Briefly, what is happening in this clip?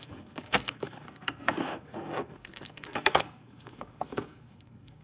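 Stiff clear plastic packaging being handled and opened: irregular crinkling, snapping and scraping of the plastic box and card insert as a lure is slid out.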